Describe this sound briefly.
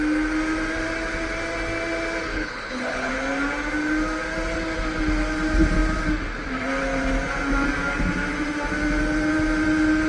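Go-kart motor heard from the driver's seat while lapping, a steady pitched whine that drops sharply a few times as the kart slows for corners and climbs back as it speeds up again.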